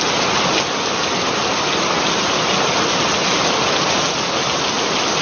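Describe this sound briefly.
Steady rain falling: a dense, even hiss of many drops, with no thunder.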